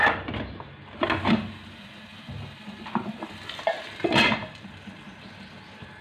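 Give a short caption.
Aluminium pot lid clanking and scraping against the pot as it is lifted and turned over on the stove.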